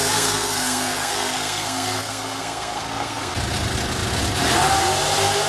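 Drag race cars' engines at full throttle down the strip. The sound gets louder about three seconds in, as a car passes, and its pitch rises near the end.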